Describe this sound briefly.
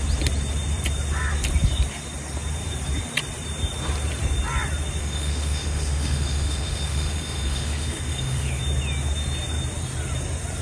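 Outdoor woodland ambience: birds calling now and then, with a few harsh crow-like caws, and two runs of quick high chirps. Under it lie a low steady rumble and a thin steady high tone.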